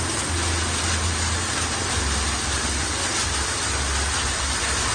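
Heavy downpour: a steady, loud hiss of rain on the street and the metal awning overhead, with a strong low rumble underneath that swells and fades about once a second.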